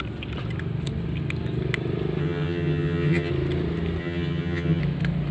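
Cats chewing dry kibble: scattered sharp crunching clicks, the loudest just after the start, over a steady low motor hum.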